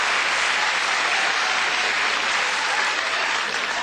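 Studio audience applauding steadily, dying down near the end.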